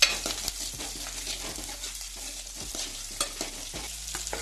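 Chopped shallots, mustard seeds and curry leaves sizzling in hot oil in an aluminium pot while a steel ladle stirs them. Several sharp clinks of the ladle against the pot are heard, the loudest just after the start.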